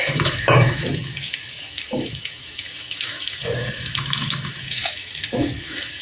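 Rice frying in an aluminium pot, a wooden spoon stirring and scraping through it, with a few short knocks and scrapes now and then. This is the frying stage before the water goes in.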